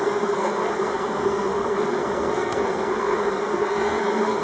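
Many honeybees buzzing at once in a steady, even hum.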